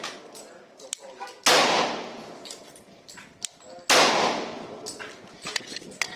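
Glock 35 pistol in .40 S&W firing two shots about two and a half seconds apart, each followed by a long ringing echo. The echo of a shot fired just before is dying away at the start, and fainter sharp clicks and pops come in between the shots.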